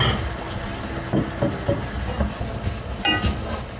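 Wooden spoon stirring sliced mushrooms in a milky sauce in a nonstick frying pan, with a faint sizzle. The spoon knocks sharply against the pan right at the start and again about three seconds in, with lighter taps between.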